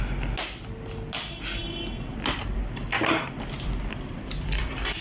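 Sharp plastic clicks and knocks from the HP ProBook 4530's plastic case and panels being handled and fitted: about four separate clicks at irregular spacing, then a brief rustle near the end.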